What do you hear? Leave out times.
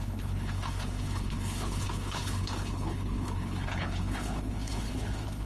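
Diesel engines of a JCB 3DX backhoe loader and a Mahindra tractor running steadily.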